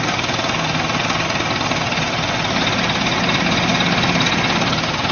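Diesel engine of a pick-and-carry hydra crane running steadily while the crane holds a combine harvester on its hook. It gets slightly louder around the middle.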